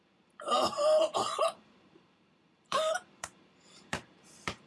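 A woman coughing and clearing her throat just after swallowing a sip of wine, with a loud burst about half a second in and a shorter one near the middle, followed by a few sharp short clicks.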